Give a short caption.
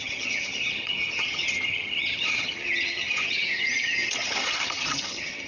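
Wild birds calling.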